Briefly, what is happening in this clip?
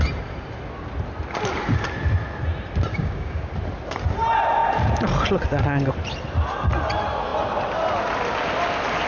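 Badminton rally in an indoor arena: sharp racket strokes on the shuttlecock and squeaks from players' shoes on the court.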